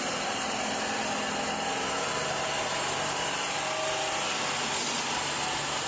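A steady machine hum with a constant hiss over it, with a slight brief swell about five seconds in.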